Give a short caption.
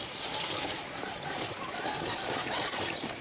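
Scale RC rock crawler climbing loose dirt: faint motor whine with irregular crunching and scraping of tyres on soil and debris, growing louder as it comes closer.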